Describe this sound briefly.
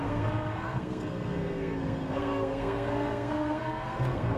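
Lamborghini Super Trofeo race car's V10 engine heard from inside the cockpit, accelerating at full throttle out of a corner and up through the gears. The pitch climbs in each gear and drops back at each upshift, about four upshifts, with each gear pulling longer and slower than the last.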